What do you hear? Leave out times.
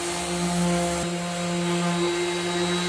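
Power sanders running on the painted steel panels of a fire-truck cab, a steady motor whine that shifts in pitch several times.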